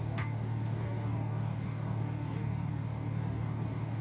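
Narrowboat engine running steadily at cruising speed, a constant low hum. About half a second in, a brief high whistle-like sound falls quickly in pitch.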